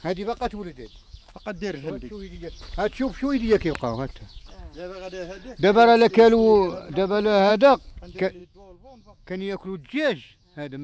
Laâssilat, Maroc - Habitants parlent du fléau des cochenilles
Des habitants du hameau parlent de l'arrivée du fléau des cochenilles. Les animaux les mangent et deviennent rouge.
Son pris par Kaïs et Mina.
Nnass mn lhameau kay char7o 3ala lmossiba dial 7achara. Al7ayawan kay yakolhom o kay weli 7mar.